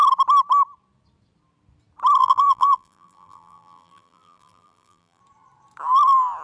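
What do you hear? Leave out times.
Zebra dove (perkutut) cooing.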